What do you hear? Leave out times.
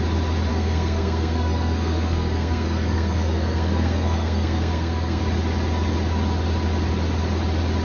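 Single-engine light aircraft's propeller engine droning steadily, heard from inside the cabin.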